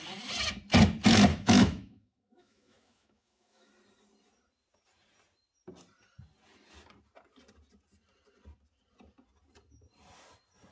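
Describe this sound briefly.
Makita cordless impact driver driving a screw up into a cupboard top.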